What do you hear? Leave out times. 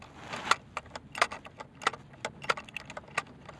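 Handling noise of a die-cast toy rear-loader garbage truck and small plastic toy trash carts on asphalt: many light clicks, taps and scrapes.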